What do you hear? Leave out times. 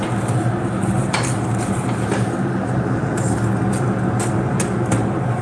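Steady hum of a forge's air blower, with scattered light metallic clicks and clinks as tongs and a small iron workpiece are shifted in the fire.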